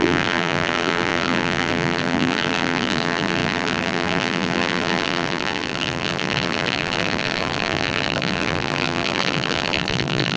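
Bachmann OO gauge Jinty model tank locomotive running along the track: a small electric motor whirring, with rapid clicking that thickens about nine and a half seconds in and then stops abruptly as the locomotive halts.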